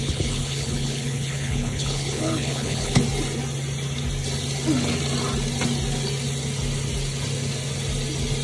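Bathroom sink faucet running steadily, with water splashing as it is scooped onto a face. A short light knock comes about two and a half seconds in.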